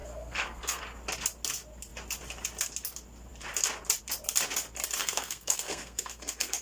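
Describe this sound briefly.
Thin protective plastic film crackling and crinkling as it is peeled off a new computer monitor's screen, with many scattered sharp crackles and a few longer rustles.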